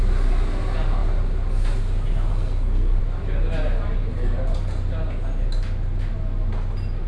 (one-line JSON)
{"title": "Taipei, Taiwan - In the restaurant", "date": "2012-06-04 17:53:00", "description": "In the restaurant, Sony PCM D50 + Soundman OKM II", "latitude": "25.03", "longitude": "121.52", "altitude": "15", "timezone": "Asia/Taipei"}